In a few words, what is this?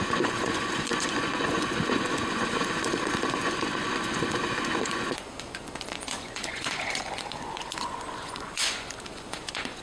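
campfire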